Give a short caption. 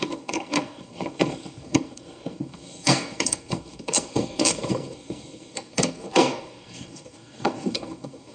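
Ratchet wrench clicking in short, irregular runs with small metallic knocks, as the 10 mm nuts on a kei truck's door handle are worked loose.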